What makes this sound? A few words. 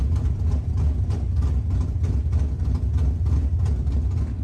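race car engine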